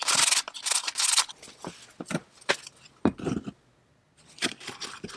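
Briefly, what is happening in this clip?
A rosewood tool handle being sanded by hand with abrasive paper: loud, repeated scraping strokes with short breaks.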